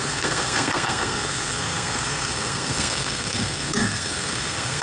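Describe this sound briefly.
A vegetable and egg fry-up sizzling steadily in butter in a frying pan. A metal slotted spatula scrapes and clicks against the pan now and then.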